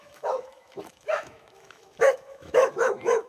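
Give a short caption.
A dog barking repeatedly.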